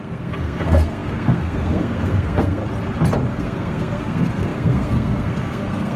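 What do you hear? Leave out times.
Heavy dump truck running steadily under load, its engine hum broken by several sharp knocks and rattles.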